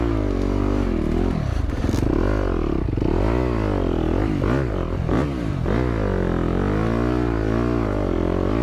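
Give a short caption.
Yamaha YZ250F dirt bike's four-stroke single-cylinder engine revving up and down continuously with quick throttle blips on slow, technical trail riding, heard from a mic inside the rider's helmet. A few knocks and clatters from the bike going over the trail come through.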